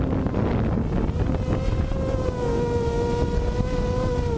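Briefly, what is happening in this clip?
Six brushless Tiger MN1806 2300 kV motors spinning 5x3 two-blade props on a small hexacopter in flight, recorded onboard.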